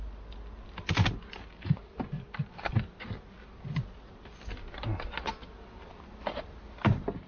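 Wooden beehive parts being worked with a hive tool: irregular clicks, scrapes and knocks of wood on wood as frames and a box are pried and lifted, with one sharp wooden knock about six and a half seconds in.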